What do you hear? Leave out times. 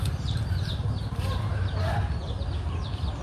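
Backyard chickens clucking now and then, with a steady stream of quick, high, falling chirps from chicks or small birds, over a low steady hum.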